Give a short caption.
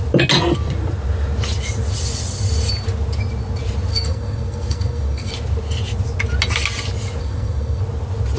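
Handling sounds: scattered clicks, taps and rubbing as a folding pruning saw and other small objects are picked up and set down, over a steady low hum.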